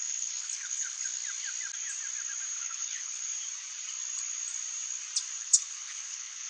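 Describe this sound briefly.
Steady high-pitched insect drone, with a few sharp clicks.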